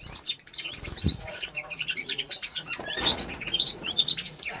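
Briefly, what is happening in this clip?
Small aviary finches chirping and twittering busily in a mixed flock of Gouldian finches, waxbills and canaries.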